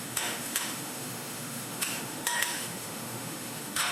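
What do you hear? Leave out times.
Sausages and an egg patty with shredded vegetables sizzling on a flat-top griddle, with metal spatulas scraping and tapping the griddle surface many times.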